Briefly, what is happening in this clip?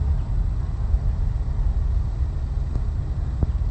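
A steady low outdoor rumble that flutters in level, with a couple of faint clicks.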